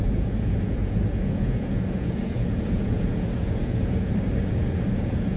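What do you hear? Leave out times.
Inside a moving car on a wet road.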